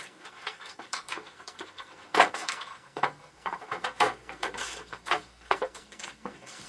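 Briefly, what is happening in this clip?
Sealed lead-acid standby batteries being disconnected and lifted out of a fire alarm control panel's plastic housing: a string of small clicks, knocks and handling noises.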